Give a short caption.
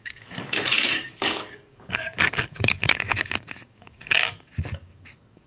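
Die-cast toy cars clattering and clicking as they are handled and set down on a tiled tabletop.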